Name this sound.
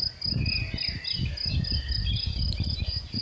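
cricket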